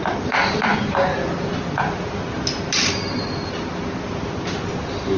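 Metal fork pricking rolled dough on a rolling board: about five sharp taps in the first two seconds as the tines click against the board, then a brief louder clatter about three seconds in.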